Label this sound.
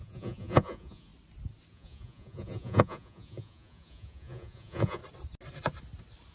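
knocks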